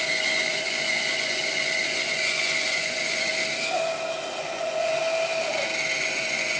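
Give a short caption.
Small benchtop bandsaw with a 4 TPI blade running and cutting through a block of wood about four inches thick.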